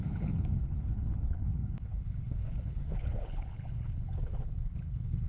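Wind buffeting an action camera's microphone: a loud, steady low rumble.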